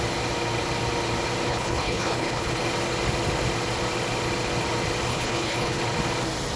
Sound effects > Vehicles
Engine Ignition Outside
Car ignition during a windy day; Knocking and whines from the starter motor can be heard, along with initial engine revving. Recorded on the Samsung Galaxy Z Flip 3. Minor noise reduction has been applied in Audacity. The car used is a 2006 Mazda 6A.
automobile, car, car-exterior, engine, ignition, start